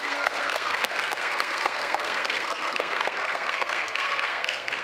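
Audience applauding, dense clapping with a few voices among it, dying down near the end.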